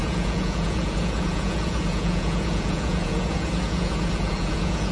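Diesel engine of a crane lorry running steadily while its truck-mounted knuckle-boom crane is being worked.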